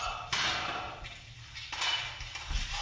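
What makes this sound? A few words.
bangs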